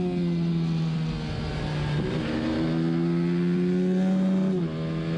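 125cc racing minibike engine running hard at high revs, a loud steady note with a brief break about two seconds in, then holding again and dropping slightly in pitch near the end.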